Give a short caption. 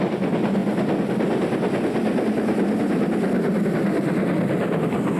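Great Western Railway Castle class 4-6-0 steam locomotive Nunney Castle working a loaded test train up a steep bank.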